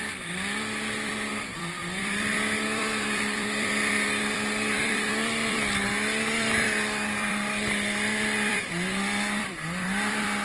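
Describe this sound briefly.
Yamaha Nytro snowmobile's four-stroke three-cylinder engine running hard under throttle in deep powder, held at a steady high pitch. It dips and quickly revs back up several times.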